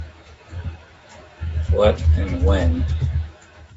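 Computer keyboard typing: a scattered run of light key clicks. Partway through, a man murmurs a few untranscribed words to himself.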